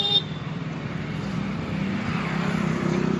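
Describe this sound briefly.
Road traffic running past, its drone building and passing close.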